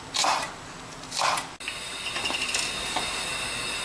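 Chef's knife chopping spring onion on a bamboo cutting board: two sharp strikes about a second apart. Then, after a sudden change, a steady faint hiss.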